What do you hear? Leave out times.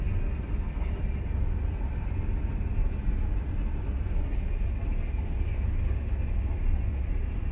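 CLAAS LEXION combine harvester running under load while harvesting grain, heard from inside the cab: a steady, deep mechanical rumble of engine and threshing machinery.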